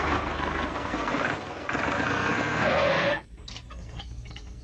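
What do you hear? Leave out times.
Tractor engine running steadily.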